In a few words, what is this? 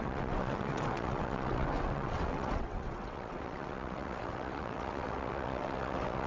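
jet engine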